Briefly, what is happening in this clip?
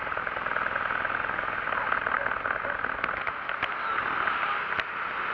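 Steady wind and road noise while riding along a road.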